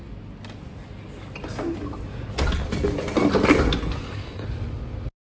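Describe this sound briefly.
Scuffling and rustling of clothes and bodies moving, with scattered clicks and knocks.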